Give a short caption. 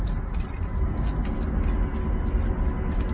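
Soft, irregular scratching and small clicks as metal tweezers pick through a succulent's root ball, loosening gritty potting soil and pebbles so that grains trickle and tick down.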